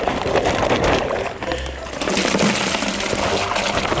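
Maple sap being poured from a plastic sap-collection bag into a plastic bucket: a steady stream of liquid splashing into the pail.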